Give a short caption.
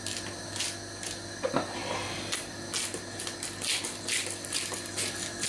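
Pepper mill being twisted over a pot of simmering soup.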